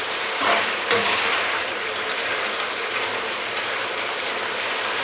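A cricket trilling steadily in a fast, even pulse, the loudest thing heard, over the soft hiss of a curry simmering in a steel pan on high heat. A spoon scrapes the pan twice about a second in.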